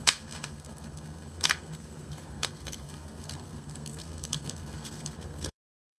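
Wood fire crackling: irregular sharp pops over a low steady hum, cutting off abruptly to silence near the end.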